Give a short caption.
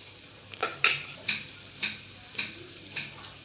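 Litti dough balls deep-frying in hot oil in an iron kadai: a steady sizzle.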